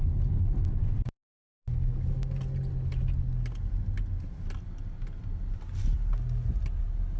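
Low, steady rumble of a car's engine and tyres heard from inside the cabin while it drives slowly, with scattered small clicks and rattles. The sound cuts out completely for about half a second near a second in.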